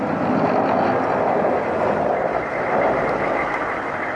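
Chevrolet pickup with a front-mounted snowplow pushing snow as it draws near: the engine running under the load while the blade scrapes through snow over the pavement, a steady noisy sound that grows louder about half a second in.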